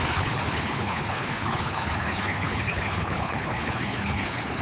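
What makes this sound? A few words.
ambience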